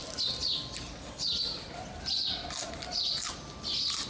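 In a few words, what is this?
bird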